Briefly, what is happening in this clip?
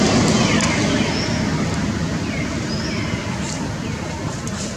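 Birds calling: short chirps that slide down in pitch, repeated over and over, with a few brief higher whistles.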